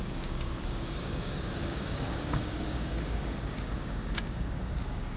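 Steady low engine rumble, with a sharp click about four seconds in.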